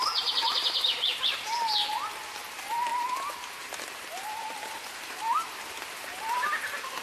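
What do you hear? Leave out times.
Outdoor nature ambience of animal calls.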